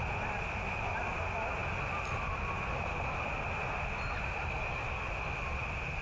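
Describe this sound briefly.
Outdoor ambience: scattered short bird chirps over a steady high-pitched whine and low wind rumble.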